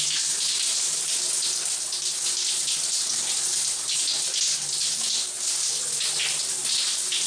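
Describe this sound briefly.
Shower running, water spraying and splashing onto a face and the tiled floor as hands rub a clay mask off the face: a steady hiss of spray with irregular spatters.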